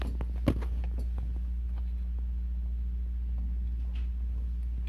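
A steady low hum, with scattered soft clicks and one sharp knock a little under a second in, as a cat in a clear plastic cone collar eats dry kibble from a small steel bowl, the cone edge knocking against the bowl.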